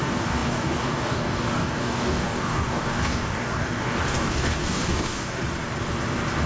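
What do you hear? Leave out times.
Cabin noise of a 2010 NABI 40-SFW transit bus under way at road speed, heard from a seat near the rear: the Cummins ISL9 diesel and the tyres give a steady low rumble, with a faint whine over it. Short sharp rattles come and go through it.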